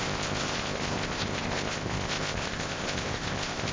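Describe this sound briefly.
Train running: a steady rumble and hiss with a dense, rapid rattling and clicking throughout.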